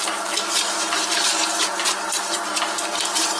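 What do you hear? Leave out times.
Crushed Pilsner malt tipped from a paper sack and stirred with a paddle into the mash water in a stainless steel brewing kettle lined with a grain bag, while mashing in: wet, gritty stirring with many small sharp clicks, over a steady low hum.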